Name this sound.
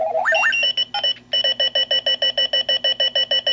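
alarm clock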